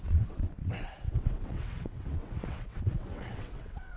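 Wind buffeting a handheld action camera's microphone: an irregular, gusty low rumble, with rustling and handling noise.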